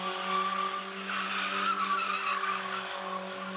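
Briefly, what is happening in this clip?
A vehicle's engine droning steadily while driving.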